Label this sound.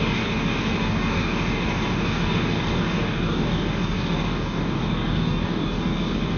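engine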